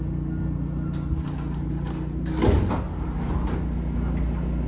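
MARTA rail car's sliding passenger doors opening about halfway through, a short loud rush over the steady low hum of the stopped train.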